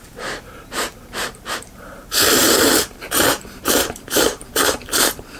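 A person slurping hot instant cup noodles off chopsticks. A few soft puffs come first, then one long loud slurp about two seconds in, followed by about five shorter slurps.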